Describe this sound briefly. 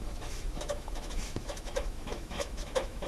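A marker pen writing on paper: a quick, irregular run of short strokes as words are written out by hand.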